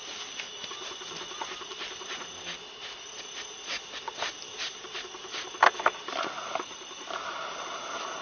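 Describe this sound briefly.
Insects calling in steady high-pitched tones.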